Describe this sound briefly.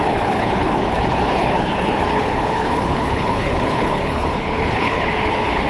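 Indoor racing kart's motor heard from on board at speed, a continuous whine whose pitch rises and falls gently through the laps, over a dense rumble of running noise.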